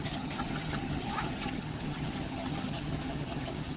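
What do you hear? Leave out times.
A metal spatula stirs and scrapes thick chicken masala frying in a steel kadai. The masala sizzles, and the spatula knocks against the pan in many short clicks, over a steady low hum.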